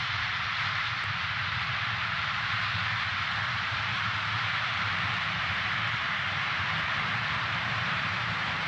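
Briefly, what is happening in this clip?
Reading & Northern steam locomotive 425 and the diesel unit behind it running through a rail tunnel.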